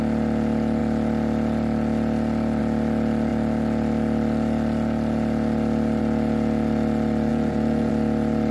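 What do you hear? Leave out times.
Heomaito HMT3500iD inverter generator's engine running steadily at high speed under a heavy load of two space heaters, about 3.4 kW.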